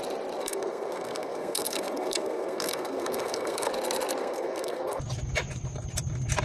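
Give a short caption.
Scattered clicks, taps and small metallic rattles of pliers working a spring hose clamp and hose on a plastic coolant reservoir.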